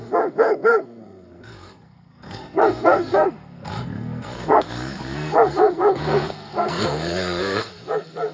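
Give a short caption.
A dog barking repeatedly in bursts, the loudest sound here, over the two-stroke engine of a 1986 Honda ATC250R three-wheeler revving up and down as it is ridden.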